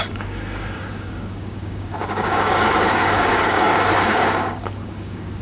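A breath is blown steadily into an AirPhysio PEP breathing device, an airy rush lasting about two and a half seconds. The metal ball inside does not vibrate, which is taken as a sign that the lungs are not as strong as they could be, normal for new users.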